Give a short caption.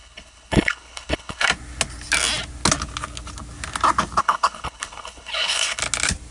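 Sharp plastic clicks and taps of hand stamping: a green ink pad tapped onto a clear photopolymer stamp, and the hinged clear door of a stamp positioner knocking shut and pressed down.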